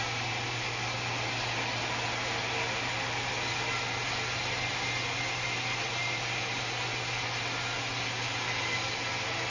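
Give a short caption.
Band sawmill running steadily, its band blade sawing lengthwise through a dense acacia log, with a high hiss over the machine noise.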